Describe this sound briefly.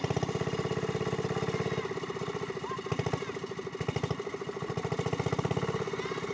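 A small engine running steadily with a rapid, even beat.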